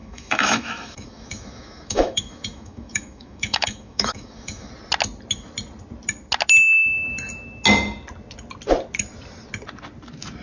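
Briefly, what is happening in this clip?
Eggs cracked against the rim of a glass mixing bowl: a series of sharp taps and clinks of eggshell and a metal fork on glass, with some shell crunching between them.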